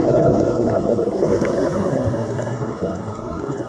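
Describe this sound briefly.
Scuba diver breathing through a regulator underwater.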